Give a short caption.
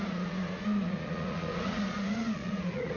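The four brushless motors and propellers of an iFlight Nazgul Evoque F5 HD 5-inch FPV quadcopter, heard from the camera on board, whining in a stack of pitches that rise and fall together with the throttle.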